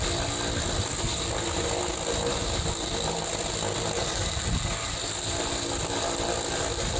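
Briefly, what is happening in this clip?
Milwaukee M12 Fuel Hatchet brushless battery pruning saw, fitted with a 14-inch Oregon bar and chain, running steadily under load as the chain cuts down through a weathered 2x6 board.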